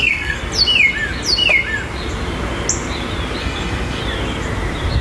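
Birds chirping over a steady low outdoor background noise. A short call of quick falling notes repeats about once a second for the first three seconds, then grows fainter.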